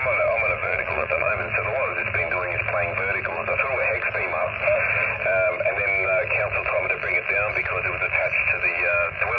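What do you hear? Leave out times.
Single-sideband voice on the 40-metre band coming through the speaker of a Yaesu FT-817-family transceiver. The speech is narrowed to a thin, telephone-like band over a steady hiss of static.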